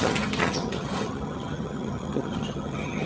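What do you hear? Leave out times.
Handling noises of a blood pressure cuff being wrapped around an arm: several short rustles and scrapes over a faint steady background hiss.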